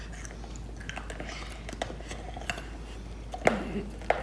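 Chewing and crunching of the hard, glassy candy coating of homemade candy apples, with scattered small clicks and a few sharper crunches in the second half.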